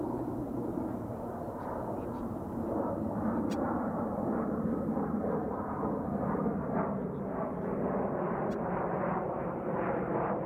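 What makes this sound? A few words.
jet engine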